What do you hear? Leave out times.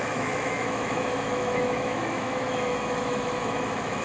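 Diesel engine of a JCB tracked excavator running steadily as it digs, with a constant, even hum held at several pitches.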